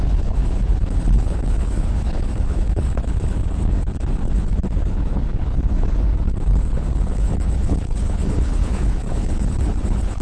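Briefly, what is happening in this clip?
Isuzu Elf minibus driving at speed on a highway: a loud, steady low rumble of engine, tyres and wind, with wind buffeting the microphone.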